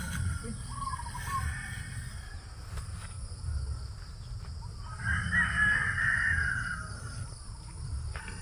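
Chickens calling in the background, with short calls early on and one longer call of about a second and a half a little past the middle, over a steady low rumble.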